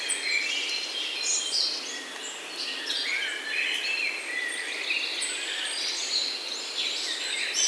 Kongens Lyngby, Danmark - Birds, Spring Symphonie
The sound of energetic and happy birds, early spring, some bypassing flyes now and then. Øivind Weingaarde.
Recorded with zoom H6 and Rode NTG 3
Region Hovedstaden, Danmark, May 2020